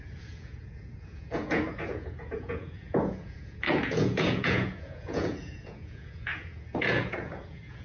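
A string of irregular knocks and clacks from handling at a pool table, clustered about three and a half to four and a half seconds in, with a sharp one about seven seconds in, over a low steady hum.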